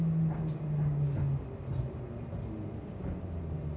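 Moscow 2024 (81-775.2) metro train braking into a station: the low hum of its electric traction drive steps down in pitch, with a few wheel clicks, and the noise eases off as the train slows.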